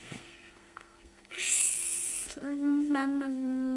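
A short breathy hiss, then a long hum on one steady note, dipping slightly in pitch near the end.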